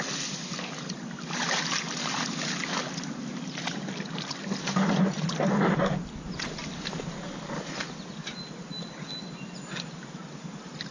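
Hooked channel catfish thrashing and splashing at the surface of the water as it is reeled in to the bank, with the loudest splashes about halfway through.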